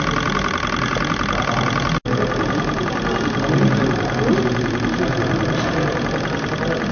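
Small model engines running with a steady, rapid mechanical clatter. Faint voices are in the background, and the sound drops out for an instant nearly two and a half seconds in.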